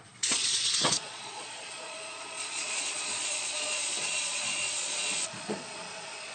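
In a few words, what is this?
chainsaw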